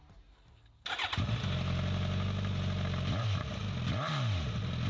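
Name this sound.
motorcycle exhaust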